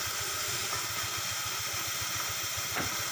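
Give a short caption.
Woodworking band saw running and cutting through timber, a steady motor hum with the hiss of the blade in the wood.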